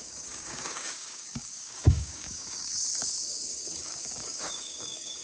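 Steady high drone of forest insects, with one short, dull, deep thump about one and a half seconds in.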